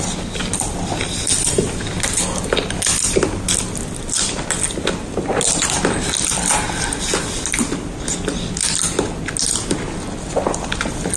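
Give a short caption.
Close-up eating sounds of a person chewing and biting puri with aloo dum.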